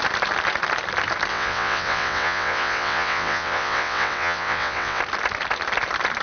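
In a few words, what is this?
audience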